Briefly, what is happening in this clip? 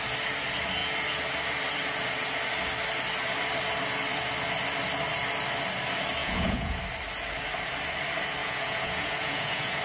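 DeWalt portable band saw running under load, its blade cutting through a rusted black-iron pipe fitting with a steady whine.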